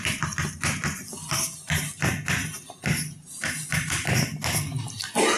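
Chalk writing on a blackboard: a quick, irregular run of sharp taps and short scratches, several strokes a second, as letters are chalked.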